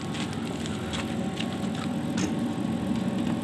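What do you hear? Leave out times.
Steady electrical hum from an open power amplifier and speaker system under test.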